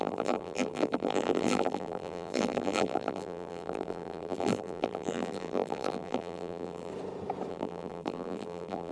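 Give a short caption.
Sewer inspection camera's push cable and camera head being handled and coiled back into the reel: irregular scrapes, knocks and rattles.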